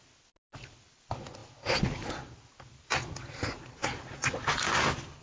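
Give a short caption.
Eating sounds: bites into sausages in a spicy sauce.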